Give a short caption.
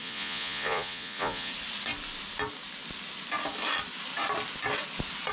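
Slices of SPAM frying in a pan with a steady sizzle.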